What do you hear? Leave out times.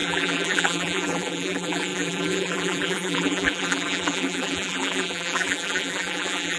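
Whole fish deep-frying in hot oil in a steel wok over a raised flame: steady sizzling and crackling of the bubbling oil.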